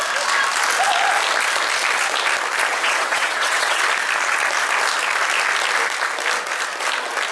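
Theatre audience applauding: dense, steady clapping that eases off slightly near the end.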